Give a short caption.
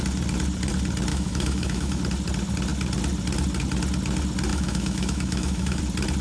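Harley-Davidson Dyna Street Bob's V-twin engine, built to 107 cubic inches with Woods 777 cams, idling steadily with no revving.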